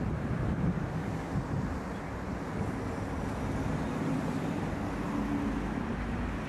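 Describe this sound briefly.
Road traffic on a street: a steady wash of car engine and tyre noise.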